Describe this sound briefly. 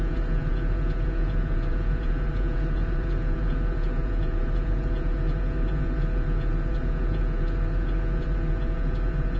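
Rotary snowplow truck's engine and snow blower running steadily as it clears deep snow, an even low drone that does not change.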